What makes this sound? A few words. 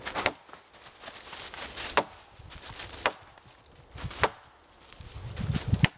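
axe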